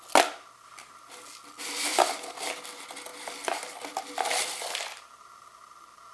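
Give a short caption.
Stacked Pringles potato crisps sliding out of their cardboard can into a clear plastic bowl.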